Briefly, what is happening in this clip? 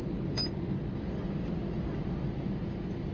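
Steady low drone inside the cabin of an Airbus A320 parked at the gate, from the engines or APU and cabin air, with faint passenger voices over it.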